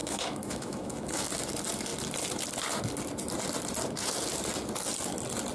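Thin plastic packaging crinkling and rustling in the hands, in irregular crackles, as a hard-disk cable is unwrapped from its bag.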